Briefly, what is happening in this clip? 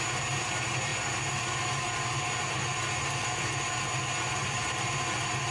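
KitchenAid tilt-head stand mixer running with its wire whip, beating heavy cream and mascarpone in the steel bowl: a steady motor whine with the whisk churning.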